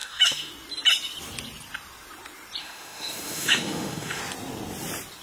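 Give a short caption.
Wild birds calling: sharp single chirps at irregular intervals over a steadily repeating lower call.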